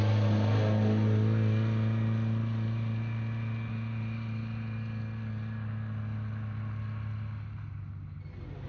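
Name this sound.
car engine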